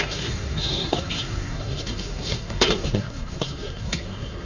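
Metal spatula clanking and scraping against a steel wok as rice is stir-fried, with a run of sharp clanks, the loudest right at the start and about three seconds in. A steady low rumble runs underneath.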